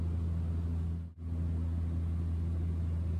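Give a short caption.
Cabin drone of a DHC-6-300 Twin Otter floatplane's two Pratt & Whitney PT6A turboprop engines and propellers in cruise, heard inside the cabin.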